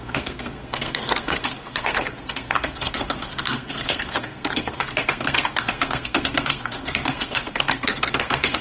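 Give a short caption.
Typing on a computer keyboard: an irregular run of light keystroke clicks while an email is being written.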